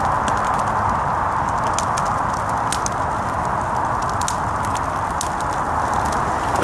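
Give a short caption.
Wood campfire in a fire ring giving a few faint, scattered pops and crackles over a steady rushing noise.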